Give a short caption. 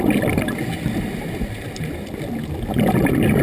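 Scuba diver's breathing heard underwater.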